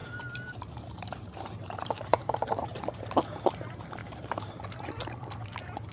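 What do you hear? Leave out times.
Mother dog licking a newborn puppy and its birth sac.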